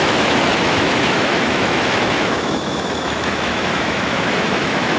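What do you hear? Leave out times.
E-flite Blade 400 electric RC helicopter heard from a camera on board: a loud rush of rotor wash and air over the microphone, with a faint high whine from the motor and gears, swelling and easing as the helicopter manoeuvres.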